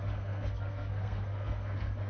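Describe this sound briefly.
Constructa K5 front-loading washing machine running a wash, its motor giving a steady low hum as the drum turns and the suds and water slosh inside.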